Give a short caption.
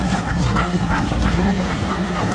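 A dog whining and panting while it strains on its leash toward another dog, over a steady low hum.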